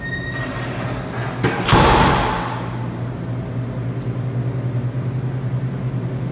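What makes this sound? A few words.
door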